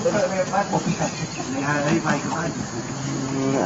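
Background voices of people talking, with a long, low held tone near the end.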